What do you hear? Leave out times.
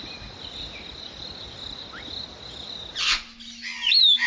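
A steady high insect drone over a faint hiss.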